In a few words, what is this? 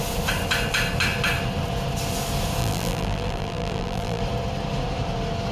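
sizzling pan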